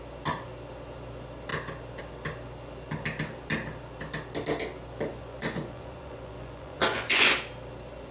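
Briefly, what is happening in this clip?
Cutlery and dishes clinking on a kitchen counter during meal preparation.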